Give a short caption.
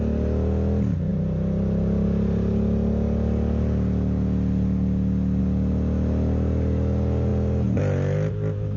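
Motorcycle engine heard from the rider's seat, running steadily at low revs.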